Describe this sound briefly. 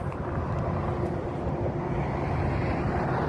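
Highway traffic going by.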